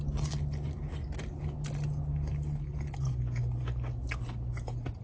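A man biting into and chewing a buttery soft pretzel: irregular wet mouth clicks and smacks from the chewing.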